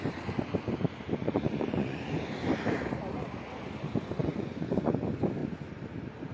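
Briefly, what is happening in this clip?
Wind buffeting a phone microphone on a moving vehicle, over the rumble of road and traffic noise.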